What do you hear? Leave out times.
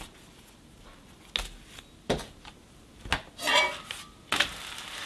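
A metal knife clinking and scraping against a cast iron skillet as a crepe is lifted and turned, with scattered sharp clicks.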